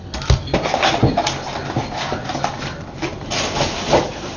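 A cardboard trading-card hobby box being handled on a desk: two sharp knocks in the first second and a half, with scraping and rustling in between and a burst of rustle later on.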